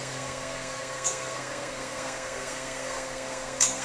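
Metal ladle clinking against an iron kadai as a thick curry is stirred: two sharp clinks, about a second in and near the end, over a steady electric hum.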